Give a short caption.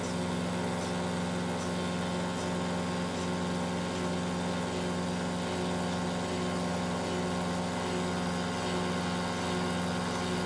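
Milling machine spindle running steadily while an end mill cuts a chamfer along the edge of a metal block.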